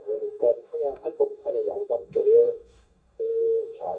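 Only speech: a man speaking Korean into a microphone, delivering a sermon.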